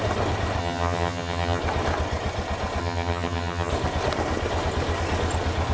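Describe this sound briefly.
Quad (ATV) engine running steadily while riding a rocky trail, heard from on the machine.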